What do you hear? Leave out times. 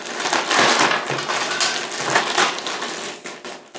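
Zip-top plastic bag crinkling and rustling as it is squeezed and turned in the hands, with sauce-coated chicken bites squishing inside.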